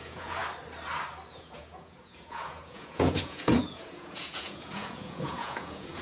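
Cardboard carton being handled, rustling and scraping, with two loud knocks a little over three seconds in. Then more rustling and a click as the water heater is lifted out of the box.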